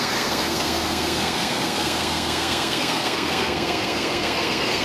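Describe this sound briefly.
A grain thresher running steadily under load: a loud, continuous mechanical din from its drum and fan, with a pulsing low hum, as chopped straw is blown out through its delivery pipe.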